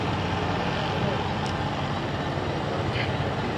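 A steady low engine hum with faint murmured conversation over it.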